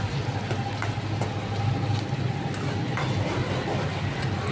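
Chopped onions sizzling in hot oil in a steel kadhai over a steady low rumble, while a spatula stirs them and clicks against the pan twice, about a second in and again after three seconds.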